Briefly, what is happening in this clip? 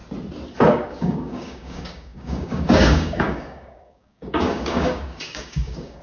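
Wall panels of a framed-in closet being torn off the wood studs by hand: cracking, scraping and thuds.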